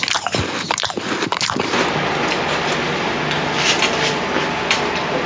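Hard, crunchy chocolate cookie being bitten and chewed: a run of loud, sharp crunches in the first two seconds, then quieter scattered crunches as the chewing goes on.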